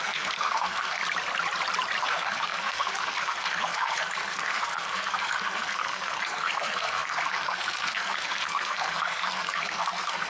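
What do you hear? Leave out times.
Steady trickling running water, even and unbroken, full of small splashy crackles.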